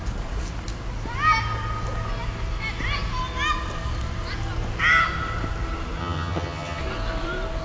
a walk in the inner circle from right to left